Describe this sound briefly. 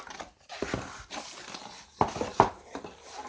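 A cardboard shipping box being opened by hand: irregular rustling and scraping of the cardboard flaps and packing tape.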